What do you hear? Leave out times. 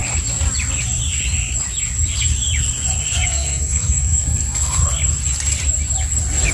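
Outdoor ambience of scattered short bird chirps and calls over a low rumble, with a steady high-pitched whine.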